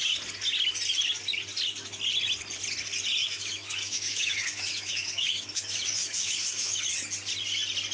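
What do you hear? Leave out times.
A flock of caged Gouldian finches calling, many high chirps and calls overlapping with no break.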